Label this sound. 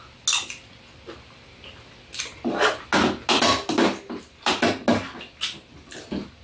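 cutlery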